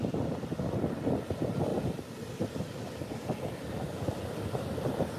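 Wind buffeting a phone's microphone: an uneven, gusty low rumble.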